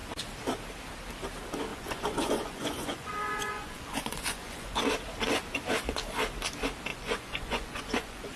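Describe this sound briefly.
Close-up crisp bites and chewing crunches of chocolate-coated biscuit sticks and a rolled wafer stick. The crackles come in quick clusters with short lulls between them.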